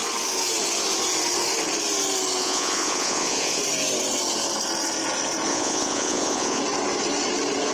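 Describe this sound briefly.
Several late model stock car engines running hard as the cars race around a short oval, their pitch rising and falling as they pass and go through the turns.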